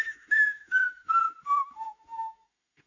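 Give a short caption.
Someone whistling two descending runs of about eight short notes each, every run falling about an octave, with a short pause between the runs.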